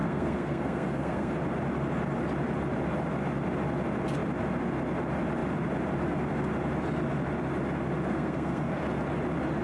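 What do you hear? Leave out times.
Steady cabin noise of a Boeing 737-800 in flight: the even rush of airflow over the fuselage mixed with the low drone of its CFM56 turbofan engines, unchanging throughout.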